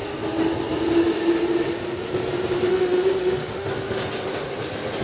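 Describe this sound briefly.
JR Chuo Line E233-series electric commuter train running past the platform, its traction motors whining in several tones that glide slowly and rise in pitch as it gathers speed.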